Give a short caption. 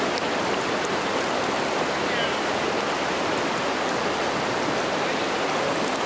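Fast, high river water rushing over rocks through a shallow riffle: a steady, even rush.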